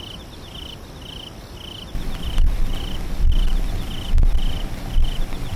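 A high, even chirp repeating about twice a second, with gusts of wind buffeting the microphone from about two seconds in.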